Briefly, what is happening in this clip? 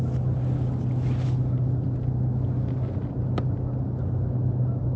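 A steady low motor hum over a faint rushing haze, with a few faint clicks.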